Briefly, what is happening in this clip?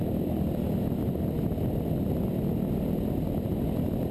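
Dirt bike engine running at a steady cruise, its note wavering slightly with the throttle, heard from the rider's helmet camera over a dense rush of wind and riding noise.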